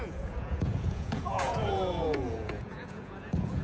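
Football being struck hard in a shooting drill: sharp thuds of the ball about a second in, again just after, and once more near the end. In between, a voice calls out in a long falling tone.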